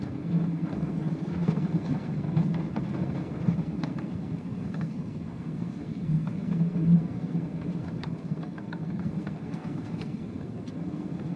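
Volkswagen Touareg V8 engine running steadily under light load as the 4WD climbs a rutted dirt track, heard from inside the cabin. Scattered clicks and knocks from the rough track come through over the engine, busiest around the middle.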